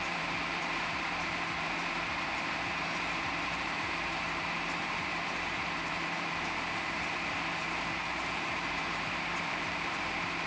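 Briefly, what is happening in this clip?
Yanmar AW6120 combine harvester running steadily while its unloading auger conveys harvested rice grain into a truck.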